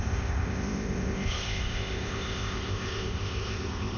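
Hyundai 215 crawler excavator's diesel engine running steadily, a loud low drone.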